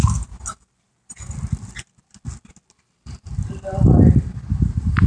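A small dog's vocal noises during fetch, low and rumbly, loudest about four seconds in. The sound cuts out to total silence twice in the middle.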